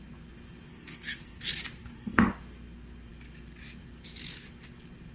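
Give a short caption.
Small paring knife cutting through raw chayote flesh: a few short, faint scraping cuts.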